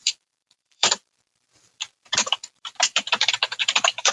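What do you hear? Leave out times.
Computer keyboard keys being pressed: a few single keystrokes.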